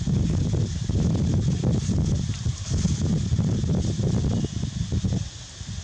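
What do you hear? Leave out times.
Wind buffeting the microphone.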